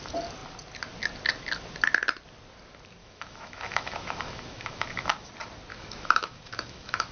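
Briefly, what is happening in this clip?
Yorkshire terrier puppy eating dry kibble from a plastic bowl: quick runs of sharp crunching and clicking.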